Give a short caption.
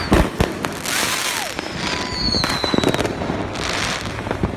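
Street fireworks and firecrackers going off.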